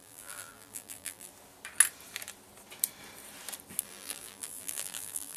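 Small plastic spoon clicking and scraping against the jar and a little plastic pot as powdered gum arabic is scooped out and tipped in. Faint, scattered light taps, the sharpest about one and a half seconds in.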